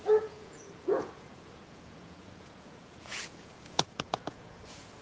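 A puppy being treated for lice yelps twice in the first second or so, two short pitched cries. About three seconds in comes a short hiss, then four quick sharp clicks.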